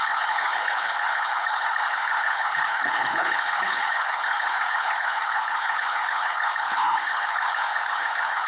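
Miniature 1/72 RC Tiger tank's built-in sound module playing a steady tank-engine idle sound through its tiny speaker, thin and without any low rumble. A short click about seven seconds in.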